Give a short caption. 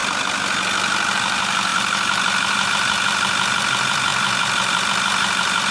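A 6.4-litre Power Stroke V8 turbo diesel idling steadily, with a steady high whine over the engine note.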